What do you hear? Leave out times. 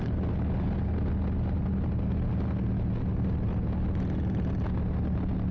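Motorcycle engine running at a steady cruise while riding, with wind noise over the microphone.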